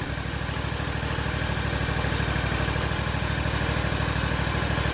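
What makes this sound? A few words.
mower engine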